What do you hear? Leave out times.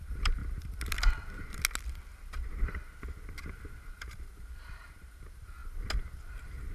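Ice tools and crampons knocking and scraping into soft, wet waterfall ice: scattered short knocks.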